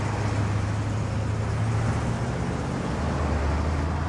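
Road traffic: a steady rush of passing vehicles' tyres and engines, with a low engine hum underneath.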